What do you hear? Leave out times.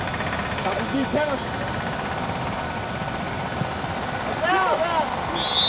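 Open-field soccer match sound.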